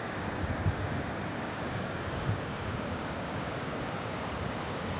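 Gullfoss waterfall, water rushing and crashing into the gorge: a steady, unbroken rush of noise.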